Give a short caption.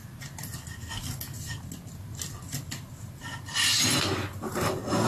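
Hex driver turning a short M3 screw into the center pivot of an X12 RC car's rear pod: faint scraping and small clicks.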